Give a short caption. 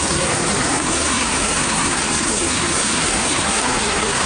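Motorcycle ride on a Bajaj Pulsar 220F: steady wind rush over the microphone with the single-cylinder engine running underneath.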